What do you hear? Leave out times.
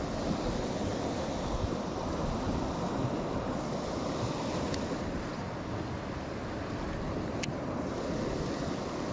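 Steady rush of water pouring over a low dam spillway and churning white below it.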